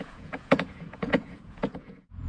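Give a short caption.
Irregular plastic clicks and knocks from the handle of a Flymo Speedi-Mo 360C lawnmower as its red plastic locking knob is fitted and tightened.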